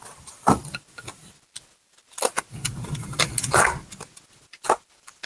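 Star Wars Unlimited booster pack wrapper being gripped and torn open: faint, scattered crackles and ticks, loudest in a short burst of tearing about three and a half seconds in.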